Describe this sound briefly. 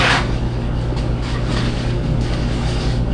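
A sheet of paper towel torn off a roll.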